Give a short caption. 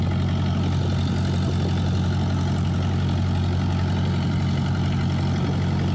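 Fishing boat's engine running steadily, a loud, even low hum.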